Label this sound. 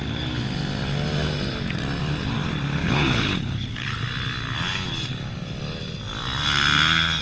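dirt bike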